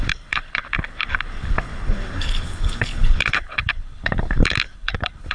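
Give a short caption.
Irregular rattling, clicking and scraping from a moving camera rig jostled as it rolls over concrete pavement, over a low rumble of wind on the microphone.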